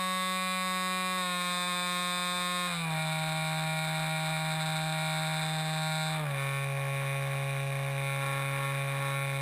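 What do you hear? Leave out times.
Multiplex Xeno RC plane's electric motor and propeller, heard close from on board: a steady whine that steps up and down with the throttle.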